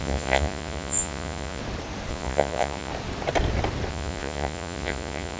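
Small bird hopping and pecking on crusty snow and twigs close to the microphone: irregular light taps and scratches. There is one short, very high call note about half a second in.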